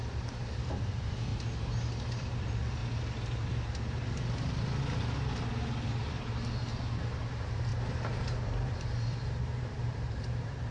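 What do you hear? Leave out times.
Steady road and engine noise from inside a moving passenger van: a constant low rumble with a few brief rattles or clicks.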